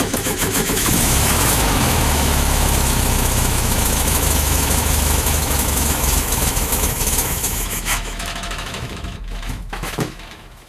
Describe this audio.
1970 VW Bug Engine Cranking
Using a Zoom H2n to record the sound of my 1970 VW Beetle as I started it. It hadn't been started in a couple of months and needed extra cranking.
Bug, engine, starting, VW